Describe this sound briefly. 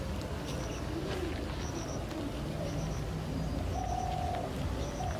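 Birds calling.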